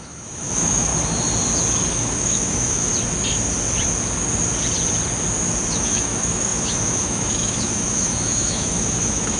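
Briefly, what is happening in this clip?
A steady high-pitched chirring of insects in a summer field.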